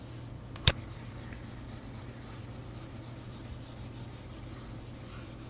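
Two sharp clicks about a second apart, then a faint steady low hum with light hiss.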